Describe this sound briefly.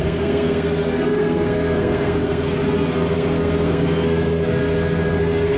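Takeuchi TB260 mini excavator's diesel engine running steadily under work, with a constant drone and a higher whine.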